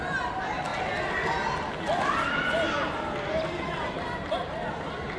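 Indistinct chatter of many voices in a large sports hall, with one louder voice rising and falling about one and a half seconds in.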